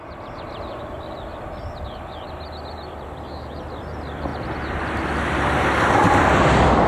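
A car approaching and driving past, loudest about six and a half seconds in, then fading away. Birds sing throughout with many short chirps.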